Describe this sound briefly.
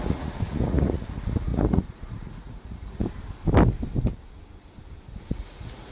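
Handling noises as butter is brushed from a small cup onto a roasted corn cob: irregular dull knocks and scrapes.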